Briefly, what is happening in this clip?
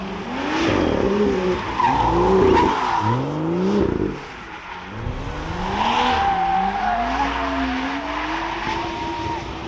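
Car engines revving hard, the pitch sweeping up and down again and again, as cars drift through a roundabout.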